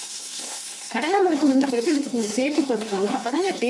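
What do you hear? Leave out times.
Chana dal, urad dal, green chillies and curry leaves sizzling in hot oil in a nonstick kadai, stirred with a wooden spatula.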